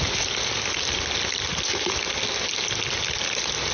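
Battered egg 65 pieces deep-frying in a large pot of hot oil: a dense, steady sizzle with many small crackles and pops.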